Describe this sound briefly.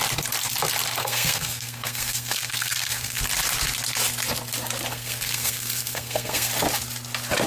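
Foil wrappers of Panini Prizm basketball card packs crinkling and crackling as the packs are handled, in bursts of louder rustling.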